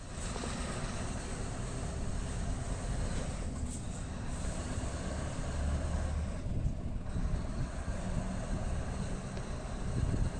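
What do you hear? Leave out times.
Scania R620 truck's V8 diesel engine running steadily while driving, a continuous low rumble mixed with wind and road noise.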